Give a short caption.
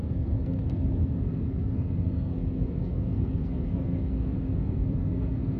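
Steady cabin noise of an Airbus A320 climbing after takeoff: engine drone and rushing airflow, with a steady low hum running under it.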